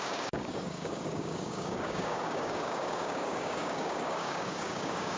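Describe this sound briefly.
Wind buffeting the microphone of a moving motorcycle, with the bike's engine and road noise underneath, a dense steady rush.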